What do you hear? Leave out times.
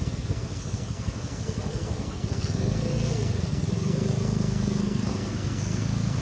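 Indistinct human voices, with a low motor-like drone running underneath.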